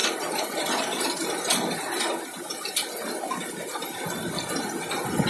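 Hail mixed with rain coming down hard: a steady wash with many small sharp ticks of hailstones striking.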